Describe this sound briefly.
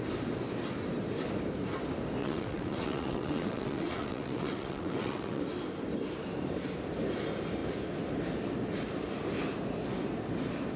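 Freight cars of a manifest train, covered hoppers and centerbeam flatcars, rolling past on the near track: a steady rumble of steel wheels on rail with a run of clickety-clack wheel clicks.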